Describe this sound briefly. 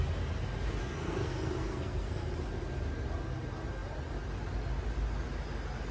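Steady low rumble of road traffic in the background.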